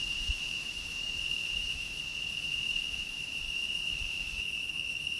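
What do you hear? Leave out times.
Crickets trilling in one steady, unbroken high-pitched note.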